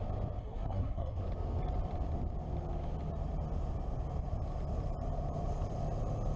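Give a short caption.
Motorcycle engine running at road speed, a steady drone whose pitch drifts gently up and down through the bends, mixed with wind and road noise at the camera.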